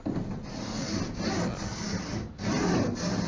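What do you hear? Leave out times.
Hand strokes of an auto body putty file scraping and shaving cured epoxy along a plywood boat's sheer edge.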